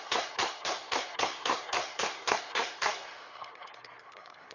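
Caracal F 9mm pistol fired in rapid succession, about a dozen sharp shots roughly a quarter-second apart, the string ending about three seconds in. A few faint clicks follow.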